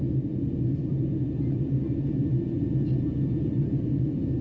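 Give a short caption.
Jet airliner cabin noise heard from a window seat during the descent toward landing: the engines and the airflow past the fuselage make a steady low roar with a constant hum under it.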